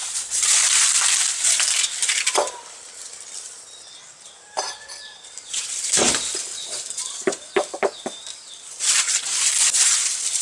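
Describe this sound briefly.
Dry leaf litter and wood chips crunching and rustling underfoot.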